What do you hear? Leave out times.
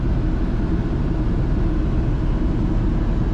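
Airbus H130 single-engine turbine helicopter in flight, heard from inside the cabin: a loud, steady drone of rotor and engine with a few steady whining tones over it.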